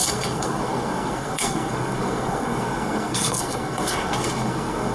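Metal spoon clinking and scraping against a steel bowl while scooping tulsi-leaf paste: a few light clinks and short scrapes, the sharpest about one and a half seconds in.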